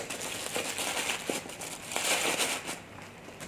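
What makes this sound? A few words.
foil wrapper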